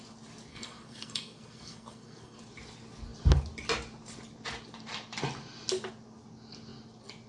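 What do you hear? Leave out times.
Close-up eating sounds of fried chicken: chewing, wet lip smacks and scattered clicks as the meat is pulled apart and eaten.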